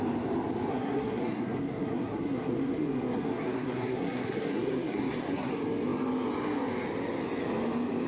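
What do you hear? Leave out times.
A field of winged dirt sprint cars running laps. Their V8 engines overlap and rise and fall in pitch as the cars pass and work through the turns.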